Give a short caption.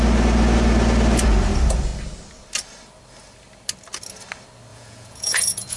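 An R32 Skyline's engine running.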